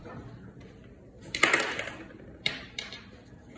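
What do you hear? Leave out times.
Test leads and banana plugs being handled and plugged in.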